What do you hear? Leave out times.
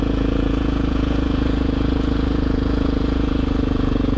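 ATV engine running steadily under way.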